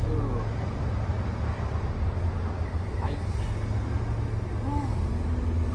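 Cab interior of a new Mitsubishi Fuso Super Great heavy truck: the diesel engine's steady low rumble as the truck drives off the ferry deck onto the quay.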